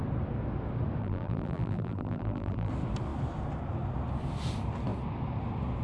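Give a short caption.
Steady low rumble of a motor vehicle running.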